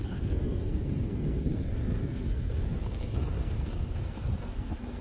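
Wind buffeting the microphone over the steady low rumble of a mountain bike rolling fast down a dirt trail; the noise eases a little near the end.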